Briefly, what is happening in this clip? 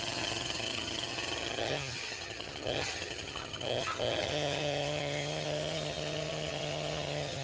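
Husqvarna 346 XP two-stroke chainsaw, freshly rebuilt with a new piston and ring after a scored cylinder, being started. It gives two short bursts.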